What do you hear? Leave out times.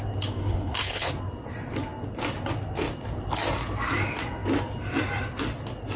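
A metal spoon and fork clink and scrape against a glass bowl of noodles and meatballs, with short clicks scattered throughout.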